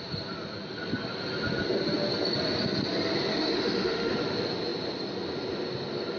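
Yellow Berlin street tram running along the street close by: a rumble with a high steady tone above it, swelling about a second or two in and easing off toward the end.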